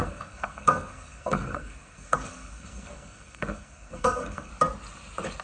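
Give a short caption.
A spoon stirring pieces of pork leg in a metal pot, with irregular clinks and scrapes against the pot over the sizzle of the meat frying.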